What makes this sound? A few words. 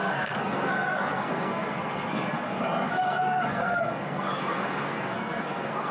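sparrow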